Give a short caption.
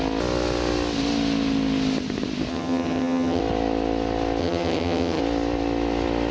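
Kawasaki Ninja 300's parallel-twin engine running under way, heard from the bike-mounted camera.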